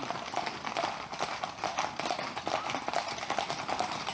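Hooves of several Icelandic horses clip-clopping on wet asphalt, many hoofbeats overlapping in an irregular patter.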